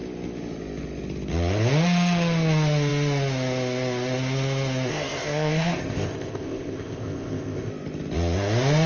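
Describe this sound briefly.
Gas chainsaw cutting into the base of a tree trunk.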